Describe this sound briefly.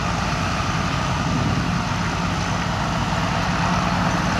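Farm tractors' diesel engines running as they pull trailers past.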